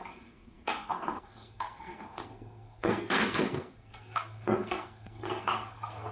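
Plastic toy dishes, cups and toy food knocking and clattering on a plastic table, in scattered short taps with the loudest clatter about halfway through.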